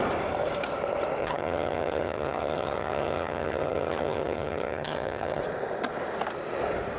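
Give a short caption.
Skateboard wheels rolling on smooth concrete with a steady rumble, broken by many sharp clacks of the board popping, landing and hitting the ground.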